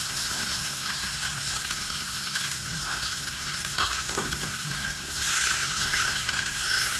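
Chopped okra sizzling in hot oil in a non-stick frying pan, just after being tipped in. There is a single sharp tap about three and a half seconds in, and the sizzling grows louder a little past halfway.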